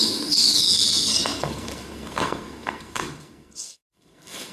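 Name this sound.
cat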